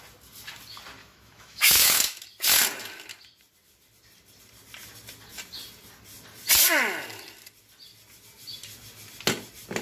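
A power wrench running in short bursts while unbolting fittings from an automatic transmission. There are two bursts about one and a half seconds in, then a longer one past the middle that winds down in pitch as it stops, then two brief ones near the end.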